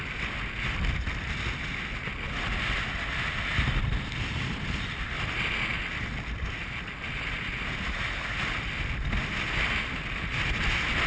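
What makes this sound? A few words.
wind and water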